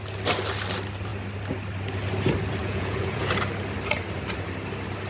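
Cardboard product box and its paper packaging being handled, with a few brief rustles and knocks over a steady low background hum.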